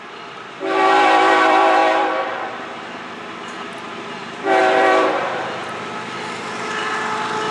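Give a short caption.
Freight locomotive air horn sounding five blasts of uneven length.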